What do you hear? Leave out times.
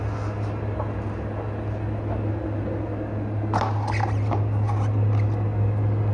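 Steady low mechanical hum.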